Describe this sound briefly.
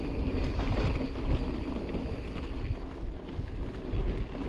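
Mountain bike rolling along a singletrack trail: steady wind buffeting the microphone over the rumble of the tyres.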